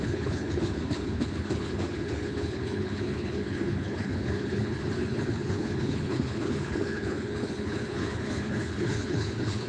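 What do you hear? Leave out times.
Coal hopper cars of a freight train rolling steadily past at close range: a continuous rumble of steel wheels on the rails.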